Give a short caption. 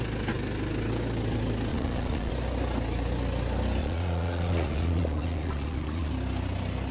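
Mitsubishi Fuso minibus's diesel engine running at low speed on a rocky track, growing steadily louder as it approaches, with a few sharp clicks along the way.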